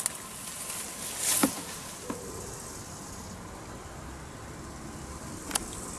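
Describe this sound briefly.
Bees buzzing over a steady outdoor background hiss, with a few short sharp clicks or rustles.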